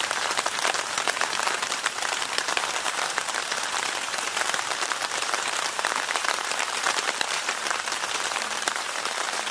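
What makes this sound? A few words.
rain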